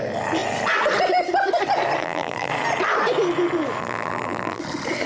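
Dog growling over its bone, a grumbling growl whose pitch wavers up and down: guarding the bone from its own hind leg.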